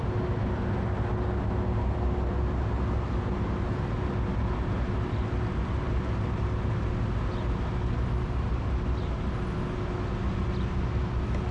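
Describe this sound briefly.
Steady city street traffic noise: a continuous low rumble of vehicles.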